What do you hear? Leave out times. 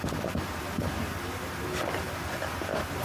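Fingers handling homemade foam squishy fries in a cardboard fries carton: a few faint, scattered soft taps and rustles.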